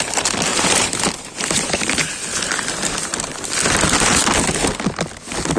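Plastic sheet crinkling and rustling close to the microphone as it is pulled closed, loudest about four seconds in.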